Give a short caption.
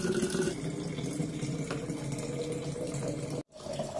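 Tap water pouring into plastic and glass water bottles, the filling note rising slowly as each bottle fills.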